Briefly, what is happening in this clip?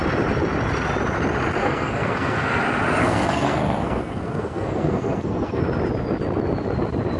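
Turbo whistle from the Borg Warner S257 SX-E stage-one turbocharger on a 7.3 IDI V8 diesel pulling under acceleration, heard from inside the cab over the engine and road noise.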